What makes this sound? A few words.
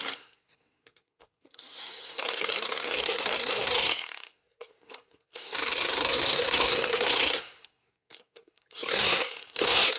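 impact driver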